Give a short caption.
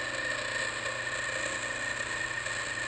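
Bench grinder wheel grinding a high-speed steel lathe tool bit.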